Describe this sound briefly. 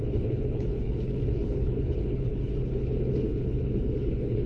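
Alstom Coradia LINT 41 diesel railcar running, heard from the driver's cab.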